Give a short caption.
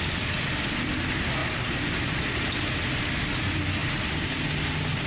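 Instant noodle production line machinery running: a steady mechanical hum with a faint high whine.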